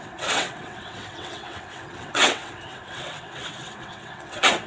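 Three short, sharp scrapes about two seconds apart, over a steady low background hum: strokes of a tool working through a hand-mixed concrete of cement and crushed brick chips.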